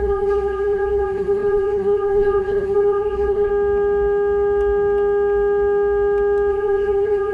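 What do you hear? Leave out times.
Steady test tone with overtones from the loudspeaker of a Northern Electric Model 5000 tube radio. It is the signal generator's modulation tone coming through the set while its IF transformers are being peaked during alignment.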